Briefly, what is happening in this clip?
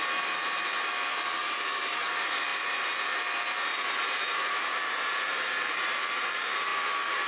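Handheld angle grinder with an abrasive cutting disc cutting through a steel bar, with a high whine.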